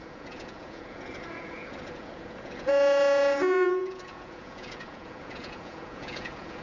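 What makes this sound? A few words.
train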